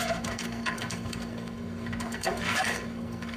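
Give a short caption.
Trials bicycle hopping and balancing on a boulder.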